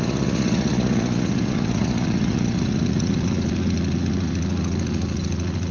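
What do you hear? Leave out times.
North American Harvard's Pratt & Whitney R-1340 Wasp nine-cylinder radial engine running through its pre-takeoff power checks.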